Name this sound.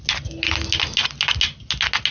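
massage tools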